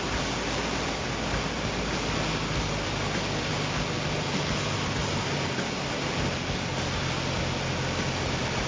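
Citabria light aircraft's piston engine and propeller heard from inside the cockpit on final approach to land, under a loud, steady rush of airflow noise. A low steady engine hum becomes clearer about two and a half seconds in.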